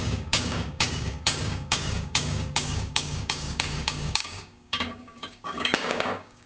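Hammer striking a bushing driver in quick, even blows, about three to four a second, driving the old case bushing out of a Turbo 400 (TH400) transmission case. The hammering stops about four seconds in, followed by a few lighter knocks as the driver is handled.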